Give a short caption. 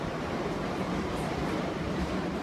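Steady rumble and rush of a moving metro train, heard from inside the carriage.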